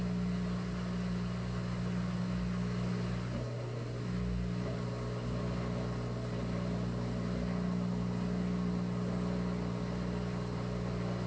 Sound effects > Objects / House appliances
Washer Machine 01
I placed my Zoom H4N multitrack recorder on a surface near my washer machine while it was operating. Then used Audacity to normalize the audio. What is heard in this upload are the results.